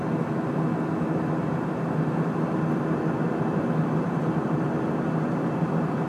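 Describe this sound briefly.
Steady cabin noise inside an Airbus A320 in descent: the rush of airflow and the drone of its jet engines, with steady low hums.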